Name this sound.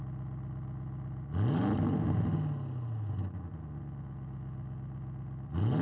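car exhaust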